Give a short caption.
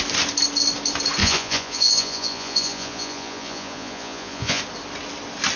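A cat pawing and batting among shoes on a concrete floor as it hunts a cockroach.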